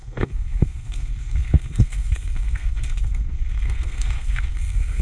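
Downhill mountain bike rattling over a rough trail: a steady low rumble of tyres on rock and roots, broken by clicks and knocks from the bike, with more knocks near the end before the rumble drops away suddenly. Wind buffets the microphone.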